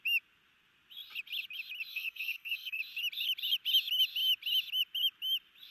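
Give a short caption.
Ospreys calling at the nest during a fish feeding.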